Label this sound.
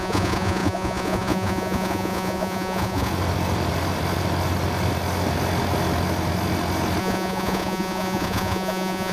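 motorcycle engine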